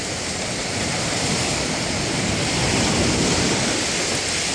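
Sea surf washing up a sandy beach, a steady rush that swells about three seconds in as a wave runs up the sand.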